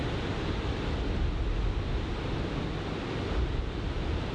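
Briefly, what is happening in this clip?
Choppy onshore surf breaking on the beach in a steady rush, with wind buffeting the microphone.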